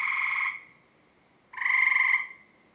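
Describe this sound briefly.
Tree frog calling loudly over and over.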